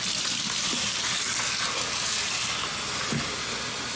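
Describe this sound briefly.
Rinse water pouring out through the strainer holes of a plastic rice-washing bowl into a stainless-steel sink: a steady hiss that slowly fades.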